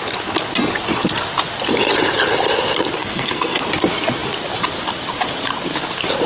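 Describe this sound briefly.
Eating noises at a shared meal.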